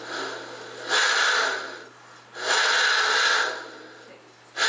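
Breathy animal huffs made by a puppeteer at her mouth to voice a wooden animal puppet: three long, noisy breaths of about a second each, with softer breathing between them.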